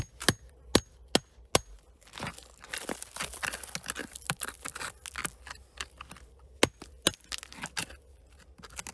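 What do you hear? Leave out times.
Digging by hand in rocky ground.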